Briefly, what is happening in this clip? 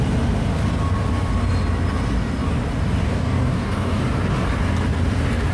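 Steady low rumble of road traffic and motor vehicles.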